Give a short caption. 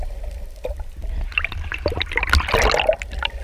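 Underwater sound picked up by a camera in a waterproof housing.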